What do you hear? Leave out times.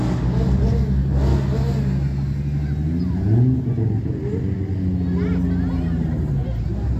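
Sports car engines, among them a Nissan GT-R and a Toyota Supra, as the cars drive slowly past one after another, mostly at low revs.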